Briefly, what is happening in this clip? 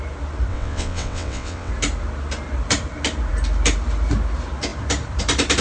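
Low rumble of a handheld phone being moved about.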